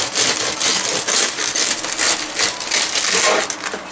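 Bread knife sawing back and forth through the crusty crust and crumb of a homemade wheat-and-rye cottage loaf, about three rasping strokes a second, loudest just before the slice comes free near the end.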